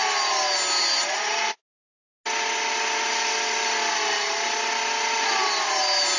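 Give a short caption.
Thor valve refacing grinder running, its stone grinding the stem tip of an 8N Ford exhaust valve to shorten it by a few thousandths of an inch.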